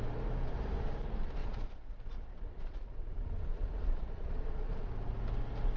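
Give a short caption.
Motorhome engine and road noise heard from inside the cab while driving slowly, a steady low rumble.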